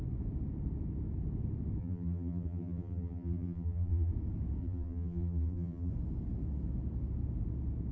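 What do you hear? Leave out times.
Car driving along a motorway, heard from inside the cabin: a steady low rumble of tyre, road and engine noise.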